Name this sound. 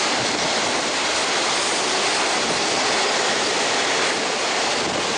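freight train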